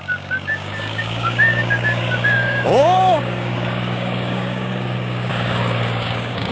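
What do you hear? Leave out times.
Tractor engine running steadily.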